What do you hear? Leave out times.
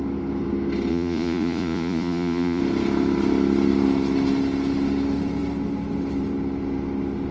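A tree crew's wood chipper engine running steadily, heard muffled through window glass.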